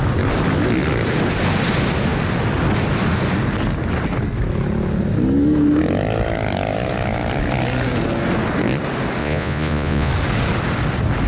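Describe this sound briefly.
KTM 250 EXC TPI two-stroke dirt bike engine revving up and down under load while riding a motocross track.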